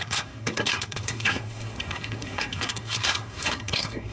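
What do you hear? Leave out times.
Irregular light metallic clinks and knocks as the aluminium upper intake plenum of a VQ35DE V6 is rocked free and lifted, its loose fasteners rattling in their holes.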